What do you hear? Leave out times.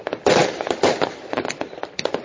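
Aerial fireworks and firecrackers going off.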